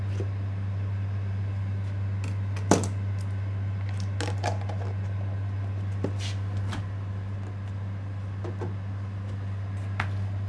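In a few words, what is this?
kitchen hum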